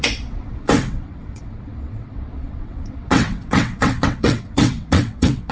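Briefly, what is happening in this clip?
Sharp clicks and taps of small parts being handled: a steel pin, needle-nose pliers and plastic RC car suspension parts knocking together. Two clicks.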